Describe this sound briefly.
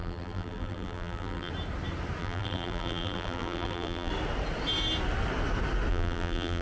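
Road traffic.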